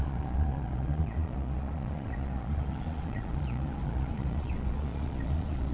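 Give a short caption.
City street traffic.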